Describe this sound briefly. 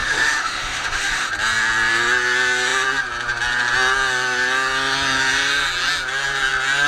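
Tuned Jawa Pionier 50 cc single-cylinder two-stroke moped engine heard from the rider's seat, revving up and dropping back again and again as the throttle is opened and closed through the course's turns.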